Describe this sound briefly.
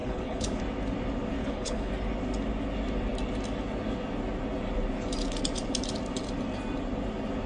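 Light clicks and taps from a die-cast Tomica Honda S660 toy car being turned over between the fingers.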